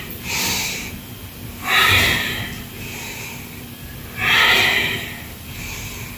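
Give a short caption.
A woman breathing faintly and audibly while exercising.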